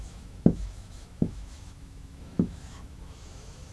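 Marker writing on a whiteboard: quiet strokes, with four short knocks spread through the first three seconds.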